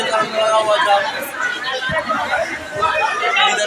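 A crowd of people talking over one another: overlapping chatter with no single clear voice.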